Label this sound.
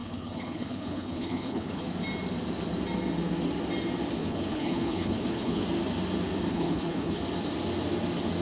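diesel locomotive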